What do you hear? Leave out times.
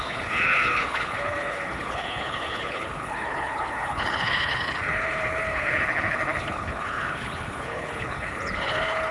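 Sheep bleating repeatedly, a dozen or so wavering calls, some overlapping, over a steady low background noise.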